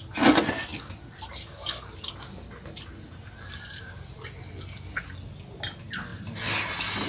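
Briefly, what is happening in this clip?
Eating pakhal (rice in water) by hand from a brass bowl: fingers squelching and mixing the wet rice, with water dripping and small clicks, and a handful of louder wet bursts.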